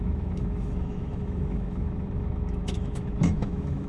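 Semi-truck diesel engine running at low speed as the truck creeps forward, a steady low drone. A few short clicks and hisses come about three seconds in.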